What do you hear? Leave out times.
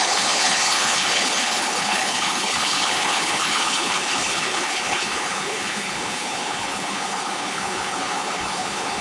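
Steam hissing steadily from the Victorian LSWR Adams T3 steam locomotive No. 563.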